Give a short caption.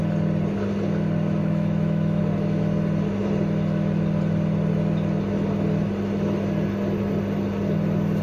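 La Marzocco espresso machine's pump running as an espresso shot is pulled, a steady low hum throughout.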